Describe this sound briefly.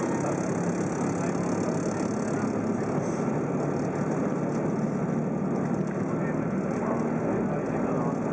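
Airliner cabin noise at takeoff power: the engines run loud and steady through the takeoff roll, lift-off and start of the climb, heard from inside the cabin.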